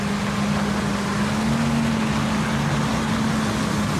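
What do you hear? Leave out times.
Freightliner M2 water truck's Cummins ISL six-cylinder turbo diesel running with a steady hum that wavers a little in pitch, over the hiss of water spraying onto dirt from its spray heads. It grows louder as the truck drives closer.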